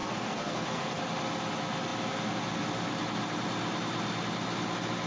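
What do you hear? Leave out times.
1981 International F1954 grain truck's diesel engine running steadily while the hydraulic hoist tips up the steel grain box.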